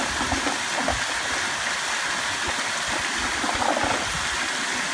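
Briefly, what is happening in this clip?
Shallow creek water spilling over a low rock ledge in a small cascade: a steady rushing.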